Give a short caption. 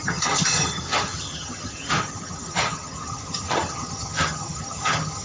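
Stainless-steel kitchenware clinking lightly: about a dozen scattered short clicks.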